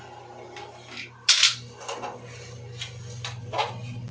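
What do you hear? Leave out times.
Plastic thermostat cover of an electric water heater being pried and pulled off, with sharp plastic clicks and clatter.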